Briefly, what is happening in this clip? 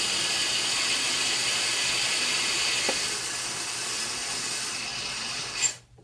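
Water from a utility-sink faucet running hard into a plastic five-gallon bucket held under it, a steady rush with a faint whistle in it, topping the bucket up to three gallons.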